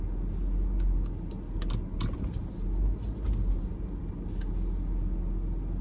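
Steady low rumble of a car's road and engine noise heard from inside the cabin while driving slowly, with a few light clicks.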